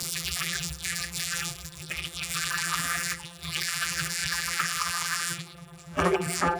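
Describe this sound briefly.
Water poured from a metal pot over a child's hands as she washes them, splashing down in a few long pours.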